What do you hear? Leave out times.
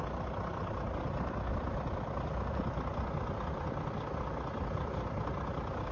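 Volvo FH13's 13-litre straight-six diesel engine idling steadily.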